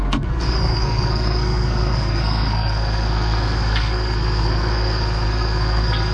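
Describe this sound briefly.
Ford TW-20 tractor's turbocharged six-cylinder diesel engine running steadily, heard from inside the cab.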